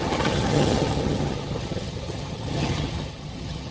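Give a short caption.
Ice-laden tree branches snapping.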